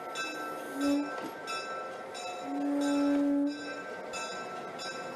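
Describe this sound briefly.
EMD SW8 switcher locomotive's diesel engine running steadily as the locomotive rolls slowly past.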